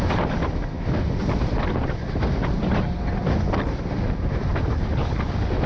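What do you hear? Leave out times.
Wind buffeting the microphone on a fast-moving panga, over the steady drone of its motor and the hull slapping through choppy water.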